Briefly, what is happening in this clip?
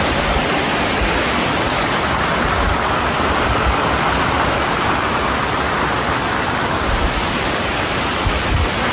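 Steady rushing of the Stuibenfall waterfall, an even roar of falling water.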